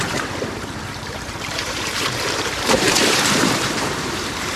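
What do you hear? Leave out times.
Wind buffeting the microphone and small waves washing against breakwater rocks.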